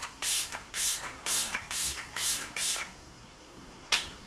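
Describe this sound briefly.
Beauty Crop Glow Milk Mist setting spray being pumped at the face.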